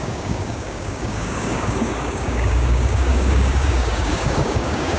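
Surf breaking and washing up a sandy beach, with wind buffeting the microphone, strongest about halfway through.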